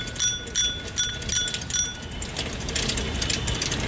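Bicycle bell on a rental bike rung repeatedly, about six bright metallic rings in two seconds, then the light rattle of the bike rolling along the path over steady wind and road rumble.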